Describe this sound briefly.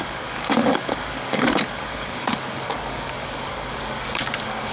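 Clear plastic clip-lock food container being unlatched and opened: a string of sharp plastic clicks and snaps as the locking tabs pop free and the lid comes off.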